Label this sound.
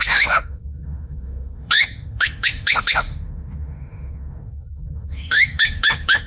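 cockatiel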